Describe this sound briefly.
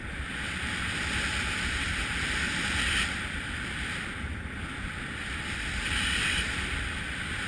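Skis hissing and scraping over snow on a fast downhill run, mixed with wind rushing over the camera microphone.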